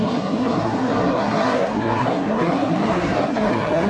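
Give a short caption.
Formula Offroad car's engine running hard at high revs, its pitch wavering up and down with the throttle as the tyres throw up water spray, heard as a rushing hiss.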